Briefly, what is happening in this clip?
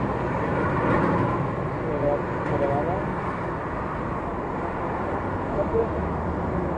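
Outdoor traffic ambience.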